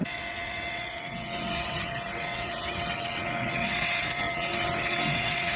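BEAUTURAL electric fabric shaver running on its second-highest setting, a steady whir with a thin hum as its rotating blades shave lint balls off a cotton sweatshirt. It starts abruptly just after the beginning.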